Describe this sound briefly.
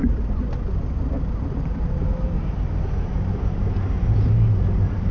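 City street traffic.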